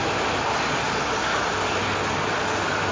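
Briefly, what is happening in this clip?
Steady gym background noise.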